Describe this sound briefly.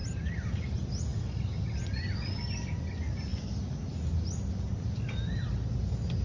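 Birds chirping now and then, short single calls that mostly slide up in pitch.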